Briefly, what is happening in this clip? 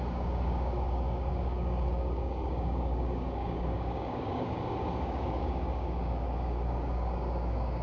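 Loram rail grinder train passing close by, with its diesel engines running and steel wheels rolling on the rail in a loud, steady noise.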